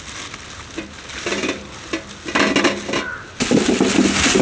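Plastic bag crinkling as raw potatoes are tipped out of it, the potatoes knocking and rolling onto a large metal tray. The sound builds and is loudest near the end.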